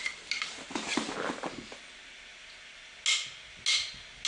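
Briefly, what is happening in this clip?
Footsteps on a stony dirt track: a handful of separate crunches and scrapes.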